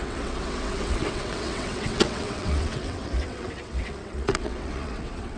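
Honeybees buzzing over an opened hive, a steady hum. Two sharp clicks a couple of seconds apart come from the metal hive tool on the wooden frames, and a few dull low bumps come from handling.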